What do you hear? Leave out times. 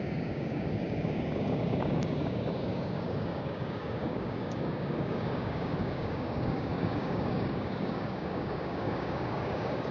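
Water rushing out of a dam's outlet at its base and throwing up a cloud of spray: a steady, even rushing noise.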